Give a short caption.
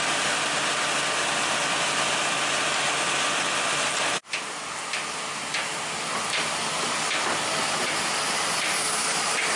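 Diesel engines of Hitachi hydraulic excavators running steadily under work.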